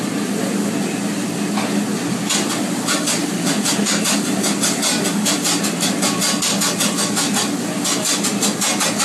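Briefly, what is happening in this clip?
A steady low mechanical hum throughout.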